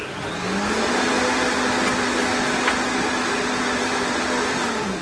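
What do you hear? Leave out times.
Electric blender blending a satay dressing with chili: after a click.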